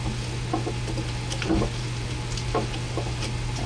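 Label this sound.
binding hardware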